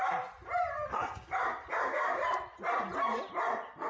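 Young German Shepherd dogs barking in quick succession, about two barks a second, as they are worked up against a decoy waving a bite pad in protection training.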